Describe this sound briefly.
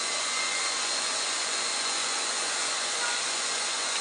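Handheld blow dryer running steadily, with a thin high whine over its air noise, blowing into a towel wrapped around a wig to dry it.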